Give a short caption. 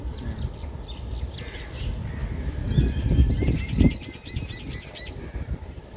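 Birds calling over a steady low rumble.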